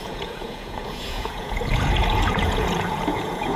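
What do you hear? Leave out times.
Scuba diver breathing through a regulator underwater: a hissing inhale.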